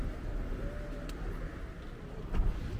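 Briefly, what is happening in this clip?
Steady low rumble of a Toyota car driving, heard from inside the cabin.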